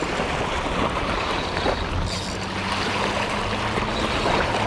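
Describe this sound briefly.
Sea water washing and wind buffeting the microphone: a steady noisy wash that swells louder a couple of times.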